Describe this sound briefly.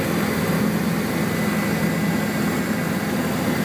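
Helicopter turbine engine and rotor heard from inside the cabin: a loud, steady drone with a thin, steady high whine above it.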